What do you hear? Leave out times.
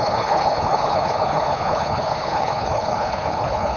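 HO-scale model train running on the layout: a steady whine of held tones over a rolling rumble.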